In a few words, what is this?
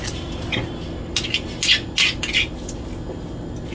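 kitchen utensil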